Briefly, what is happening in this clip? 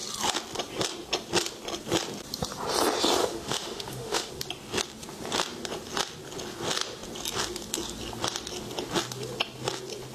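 Close-miked chewing of a mouthful of passion fruit seeds: dense, rapid crunching and crackling that goes on without a break.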